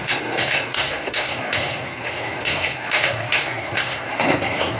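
Slotted steel spatula scraping and knocking against a steel kadai while stirring milk being boiled down to a thick khoa, in an irregular run of clicks and scrapes, two or three a second. The constant stirring keeps the thickening milk from catching on the bottom of the pan.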